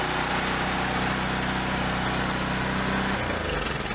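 Ariens snowblower's single-cylinder OHV LCT engine running at a steady speed just after starting, its carburetor freshly cleaned; about three and a half seconds in it slows and winds down.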